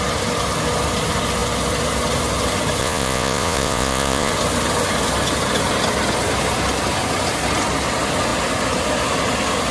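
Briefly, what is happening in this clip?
Case IH 8260 Axial-Flow combine running steadily, a continuous diesel engine and machinery hum with steady tones in it.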